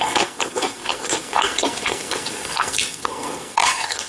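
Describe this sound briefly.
Close-miked eating sounds: spaghetti in tomato sauce and a kielbasa sausage being bitten and chewed, a dense run of sharp, irregular wet mouth clicks.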